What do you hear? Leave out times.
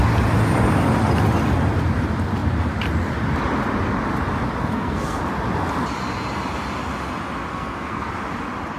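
Road traffic on a street: a steady wash of tyre and engine noise that swells several times as vehicles pass.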